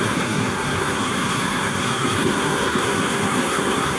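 Heavy truck engine running under a steady rush of churning water as the crane truck drives through deep water.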